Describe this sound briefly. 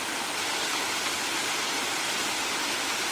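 Small waterfall cascading down a rocky, mossy channel: a steady, unbroken rush of falling and splashing water.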